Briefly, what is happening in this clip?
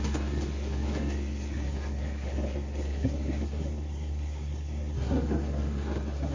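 Kioti compact diesel tractor running steadily under load while dragging a Woods box blade, teeth raised, through gravel and dirt, with rough scraping over the engine's hum.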